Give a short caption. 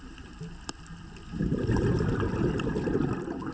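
Scuba diver breathing through a regulator underwater.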